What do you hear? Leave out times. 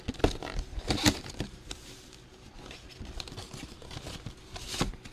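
Cardboard trading-card boxes and stacks of foil card packs being handled and set down on a tabletop: a few scattered sharp taps and knocks.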